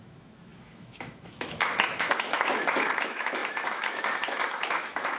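Audience applause, starting suddenly about one and a half seconds in after a short quiet.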